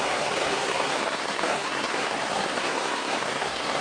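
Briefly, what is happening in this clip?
Steady rush of wind and propeller noise over the onboard camera of an MFD Crosswind Nimbus Pro RC plane in flight, slowly swelling and easing.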